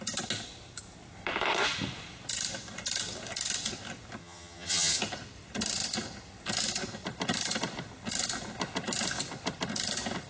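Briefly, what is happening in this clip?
Hand ratchet wrench with a 13 mm socket clicking through repeated short strokes as bolts are run down on the Aerovee engine's crankcase.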